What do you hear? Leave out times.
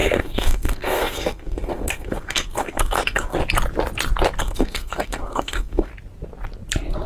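A person biting and chewing saucy braised meat off the bone.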